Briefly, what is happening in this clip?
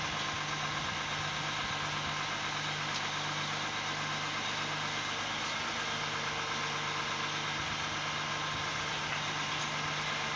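Crane truck's diesel engine running at a steady, unchanging pitch, powering the hydraulic crane while it holds a motor yacht.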